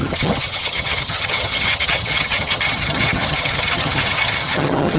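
Skis scraping and chattering over snow on a downhill run, with wind rushing over the microphone that grows into a louder low rumble near the end.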